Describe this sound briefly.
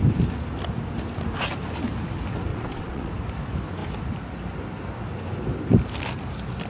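Steady outdoor background noise with a few handling sounds.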